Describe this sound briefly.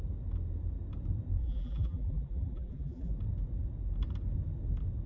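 Steady low rumble of a car's engine and tyres heard from inside the moving car's cabin, with a few faint clicks.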